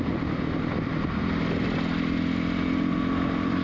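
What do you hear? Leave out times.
2006 Honda CRF450R's single-cylinder four-stroke engine running as the dirt bike is ridden, its pitch rising and falling with the throttle.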